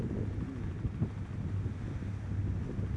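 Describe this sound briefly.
Wind buffeting the microphone on the deck of a motorboat under way, over the steady low drone of the boat's engine.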